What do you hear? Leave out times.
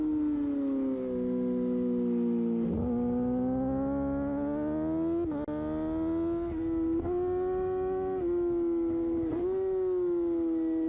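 2008 Yamaha R6's inline-four with an Akrapovic full race exhaust, heard from the rider's seat, revving up and down through a run of corners.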